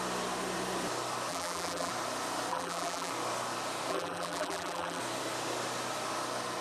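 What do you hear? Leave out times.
Wood-Mizer LT40 band sawmill running steadily.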